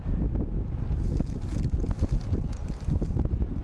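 Wind buffeting the camera microphone: a loud, uneven low rumble, with a brighter hiss joining in from about a second in until shortly before the end.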